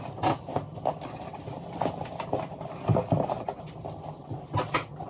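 Handling noise as a leather Salvatore Ferragamo ankle boot is taken out of its cloth dust bag and turned over: soft fabric rustling with scattered light taps and knocks.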